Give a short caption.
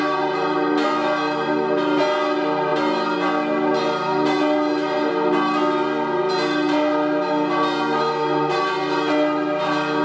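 Church bells cast in 1888 by Rüetschi of Aarau ringing a peal, strike after strike following one another steadily, several notes sounding together.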